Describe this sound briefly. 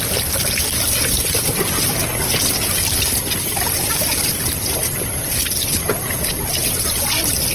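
Tap water running into a stainless steel sink while spring onions are rinsed under it by hand.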